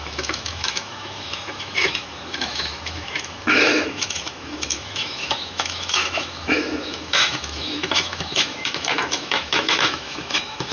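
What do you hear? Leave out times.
Light plastic clicks and taps from the two halves of an 8-track tape cartridge shell being fitted and pressed together by hand.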